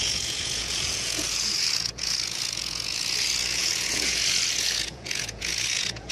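Battery-powered spinning toothbrush buzzing steadily while a puppy mouths its brush head; the buzz drops out briefly a few times.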